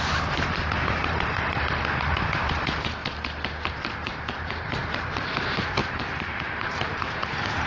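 Rapid, even clicking: a long run of sharp clicks at about six a second, beginning about half a second in.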